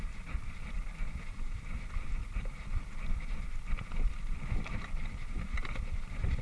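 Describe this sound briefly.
Mountain bike ridden over a bumpy grass track, heard from a camera mounted on the bike: a steady, uneven low rumble of tyres on the ground and the bike shaking.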